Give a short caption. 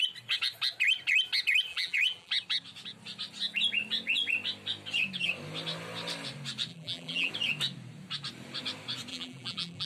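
Sooty-headed bulbul (kutilang) calling in rapid runs of short, sharp chirps.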